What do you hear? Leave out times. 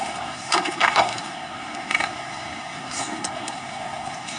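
A few short, sharp metallic clicks and knocks from steel parts and tools being handled on a workbench.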